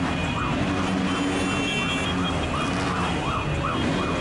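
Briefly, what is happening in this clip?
Vehicle sirens sounding over the running engines of a motorcycle caravan.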